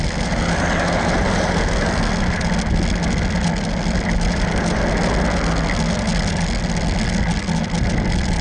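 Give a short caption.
Steady wind rumble and tyre-on-asphalt road noise picked up by a handlebar-mounted camera on a moving road bike.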